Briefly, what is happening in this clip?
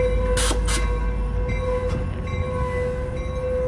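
Amtrak California double-deck passenger cars rolling slowly into the station and braking to a stop.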